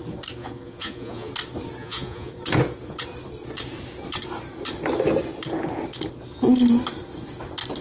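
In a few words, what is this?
alarm clock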